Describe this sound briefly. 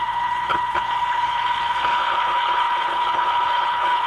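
The RCA Victor 1-X-51 tube radio's speaker sounds a steady test tone over hiss: the signal generator's modulated IF signal coming through while the IF cans are being aligned.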